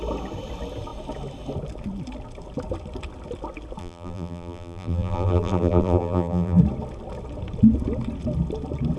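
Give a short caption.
Scuba diver breathing through a regulator underwater.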